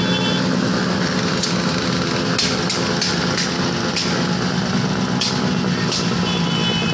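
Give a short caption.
A pack of small motorcycles running together at low speed, their engines making one steady mixed drone.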